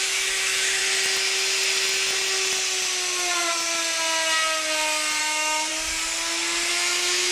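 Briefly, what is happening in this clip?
Electric plunge router running at full speed while its bit cuts a shallow 2 mm decorative groove along a wooden board. The steady motor whine dips slightly in pitch a few times as the cut loads the motor.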